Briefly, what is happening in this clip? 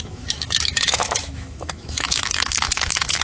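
Aerosol spray paint can being shaken, its mixing ball rattling in quick clicks, in three bouts.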